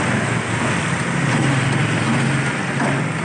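Steady engine hum of street traffic, with a thin stream of milky drink being poured from a plastic mug into a large plastic cooler.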